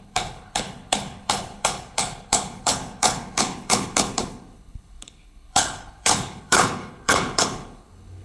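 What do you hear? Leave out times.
Hammer driving a nail into a small wooden block.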